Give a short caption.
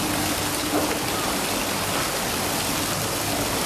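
Steady rush of falling or running water.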